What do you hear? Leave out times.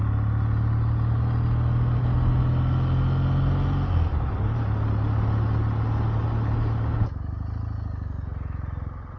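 Kawasaki W650 parallel-twin motorcycle engine running while riding, heard from the bike itself.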